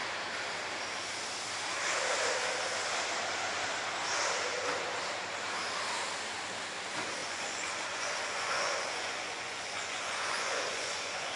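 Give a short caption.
Radio-controlled 1/8-scale electric off-road buggies (Tekno EB48) running on a dirt track.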